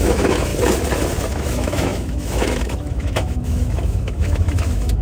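Plastic snack wrapper crinkling and crackling in the hand as a meat pie is unwrapped and eaten from it: a string of irregular crackles over a low steady hum.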